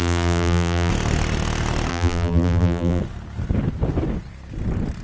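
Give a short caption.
A motor vehicle's engine running at a steady pitch, heard through a loud rushing noise like wind on the microphone.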